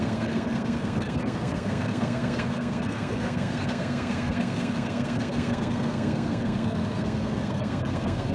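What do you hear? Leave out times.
Pezzolato PTH 1200/1000 M drum wood chipper running under load, its Scania DC16 16-litre V8 diesel working steadily while the drum chips logs into wood chips: a dense, continuous machine noise with a steady hum.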